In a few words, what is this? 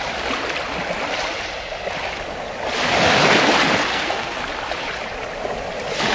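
ocean waves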